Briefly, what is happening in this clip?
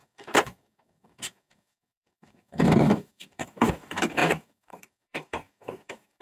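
Vestel washing machine's top cover and plastic control panel being unscrewed and taken off by hand: scattered clicks and knocks of screwdriver and panels.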